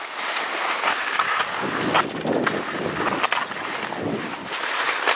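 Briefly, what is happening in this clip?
Skis sliding and scraping over snow at speed, with wind buffeting the microphone.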